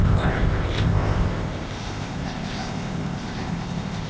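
Truck engine running, heard from inside the cab as a loud, low, steady hum. There is a sharp click about a second in, and from about a second and a half in a quieter, steady engine hum of a truck standing close by on the road.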